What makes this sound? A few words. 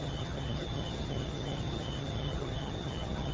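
cricket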